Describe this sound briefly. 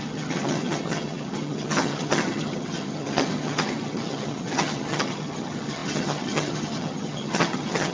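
Freight train rolling past at close range, its steel wheels clicking over the rail joints in a steady clickety-clack. The cars are covered hoppers giving way to centerbeam flatcars.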